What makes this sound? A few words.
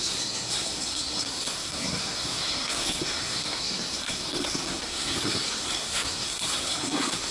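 chicken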